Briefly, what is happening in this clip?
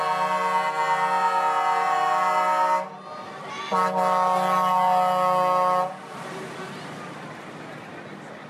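Heavy trucks in a passing convoy sounding their multi-tone air horns.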